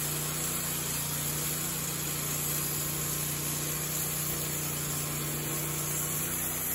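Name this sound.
sawmill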